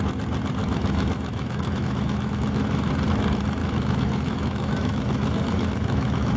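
A pull tractor's engine running at a steady speed with an even, pulsing note, not revving.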